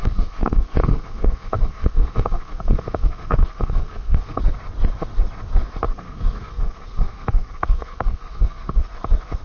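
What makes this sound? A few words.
footsteps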